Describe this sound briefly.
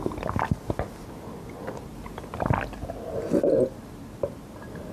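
Close-miked eating sounds of drinkable konjac jelly.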